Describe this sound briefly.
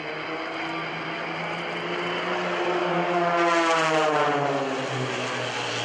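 Propeller engines of three aerobatic planes, a CAP 580, an Extra 300 and an MXS, flying past in formation.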